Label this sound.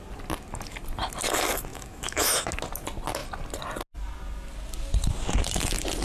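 eating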